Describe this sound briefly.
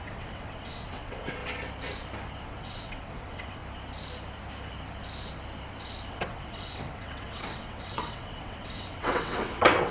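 A cricket chirping steadily in evenly repeated chirps, over a low hum, with soft wet rustles and splashes of hands stirring and scooping small silver minnows in water in a plastic tub.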